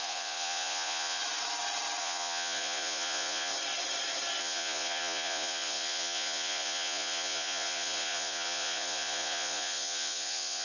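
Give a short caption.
Small benchtop belt sander running steadily with a steel knife blade held against its abrasive belt, grinding the blade's bevels; the grinding tone shifts a few times as the blade is moved on the belt.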